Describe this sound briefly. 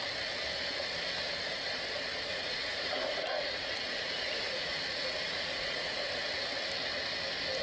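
Steady hiss of background noise.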